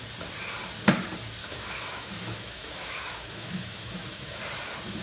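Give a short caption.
Sewer inspection camera's push cable being pulled back out of the line.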